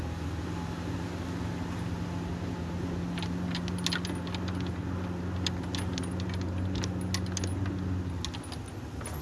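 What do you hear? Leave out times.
Small petrol engine running steadily.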